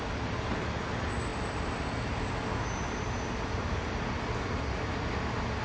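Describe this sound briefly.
A mobile crane's engine runs steadily with a low rumble while the crane stands by for a lift.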